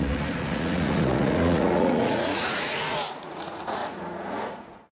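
Mercedes SLS AMG's 6.2-litre V8 with a Supersprint aftermarket exhaust, accelerating past loud. The engine note swells and falls away about two and a half seconds in, leaving quieter traffic, and the sound cuts off suddenly near the end.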